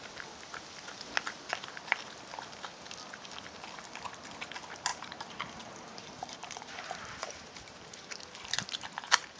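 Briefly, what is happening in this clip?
American Pit Bull Terrier chewing and gnawing a raw meaty bone, with irregular wet clicks and crunches.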